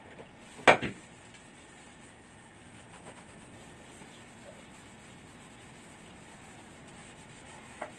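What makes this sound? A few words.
gas stove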